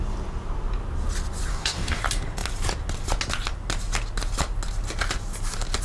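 A deck of oracle cards being shuffled by hand: a quick, uneven run of card slaps and flutters that starts about half a second in.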